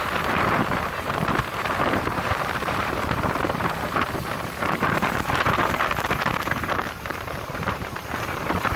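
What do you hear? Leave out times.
Rushing, splashing water churned up along the hull of a large container ship passing close by, mixed with wind on the microphone: a steady noisy wash that swells and eases.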